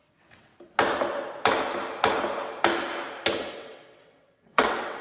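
Hammer blows on the steel hub and clamps of a truck trailer's spoke wheel, knocking the wheel clamps loose. Each blow rings metallically. Five come about half a second apart starting about half a second in, then after a pause two more near the end.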